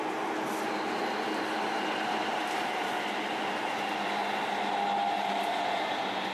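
Running noise heard inside a JR Kyushu 305 series electric train's motor car: a steady rumble of wheels on rail with level motor and inverter tones, swelling slightly about five seconds in.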